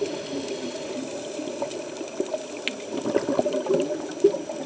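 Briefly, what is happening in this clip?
Scuba regulator breathing heard underwater.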